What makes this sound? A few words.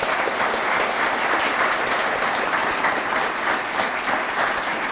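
applause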